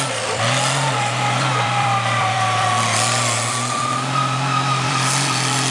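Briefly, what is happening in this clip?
Lifted mud truck's engine running hard, its pitch rising and falling again and again as the throttle is worked, with a thin wavering whine riding above it.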